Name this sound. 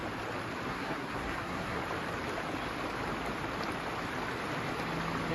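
stream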